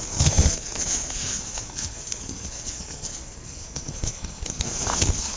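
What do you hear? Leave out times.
Boston terrier puppy moving about on a couch close to the microphone: irregular rustling and soft thumps.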